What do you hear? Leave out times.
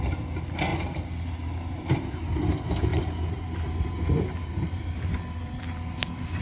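Crawler excavator's diesel engine running steadily as a low drone, with scattered knocks and clanks.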